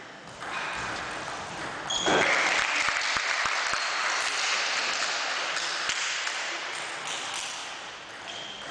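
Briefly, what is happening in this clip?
Table tennis ball clicking against the bats and table during play.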